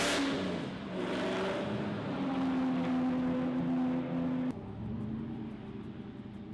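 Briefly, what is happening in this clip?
Racing car engine accelerating hard close by.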